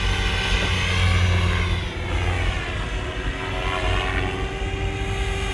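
Beam E5 electric RC helicopter in flight: its motor and rotor whine rises and falls in pitch in slow waves as it manoeuvres, over a steady low rotor hum.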